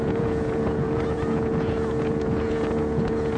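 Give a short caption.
Motorboat engine running steadily at speed, with water rushing and splashing against the hull and wind buffeting the microphone.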